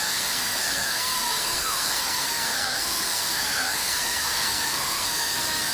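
Tiny-whoop FPV drone's motors and propellers whining loudly over a rushing noise, the pitch dipping and recovering several times as the throttle changes.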